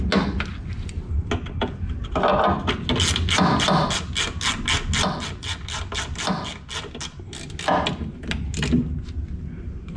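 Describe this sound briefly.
Hand ratchet clicking in quick runs as the bolts holding the ignition coil are loosened, with a few sharper metal knocks in between.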